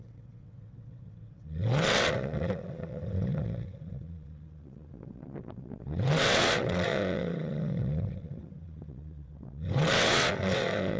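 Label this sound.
car exhaust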